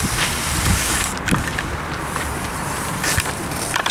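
Steady outdoor rumble and hiss of wind on the microphone, broken by two sharp knocks of the camera being handled, about one and a half seconds in and near the end.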